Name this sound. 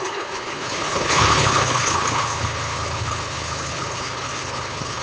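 car engine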